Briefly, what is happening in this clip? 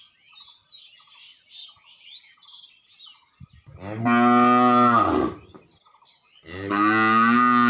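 Cows mooing.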